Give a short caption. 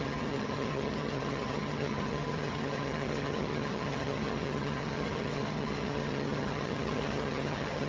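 Engine of a rail vehicle running steadily as it rolls along the track, a constant drone with steady hum tones mixed with running noise and no change in pace.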